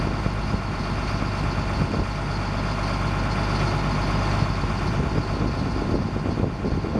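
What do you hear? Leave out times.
Caterpillar 3126 six-cylinder turbo diesel of a 1998 GMC C7500 truck idling steadily.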